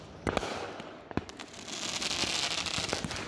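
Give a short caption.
Consumer fireworks from a ground pallet firing.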